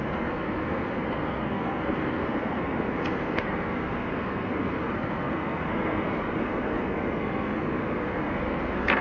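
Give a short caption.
Steady low rumble and noise of harbour ambience: a container ship and its tugs running their engines.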